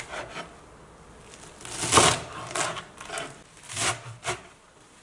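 Kitchen knife slicing through bunched fresh coriander stems on a wooden cutting board, cutting them into short lengths. Each stroke is a crisp cut ending in a knock of the blade on the board, several at an uneven pace, the loudest about two seconds in.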